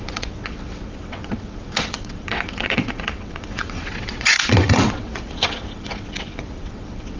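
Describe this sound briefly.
Utility knife blade prying and scraping at the seam of a small plastic keychain flashlight case: scattered small clicks and scrapes.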